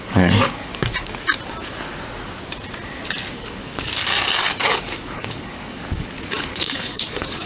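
Foil Panini sticker packet being torn open and crinkled by hand: small crackles, a longer rustling tear about three and a half to four and a half seconds in, and a few sharp crackles near the end.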